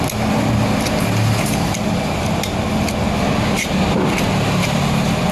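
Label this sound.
knife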